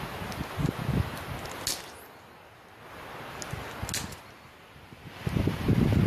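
Hand snippers cutting off willow shoots: two sharp snips about two seconds apart, with a low rumble of wind on the microphone swelling near the end.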